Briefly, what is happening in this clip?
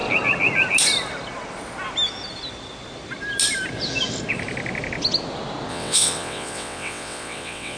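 Bonsai scissors snipping Japanese black pine needles.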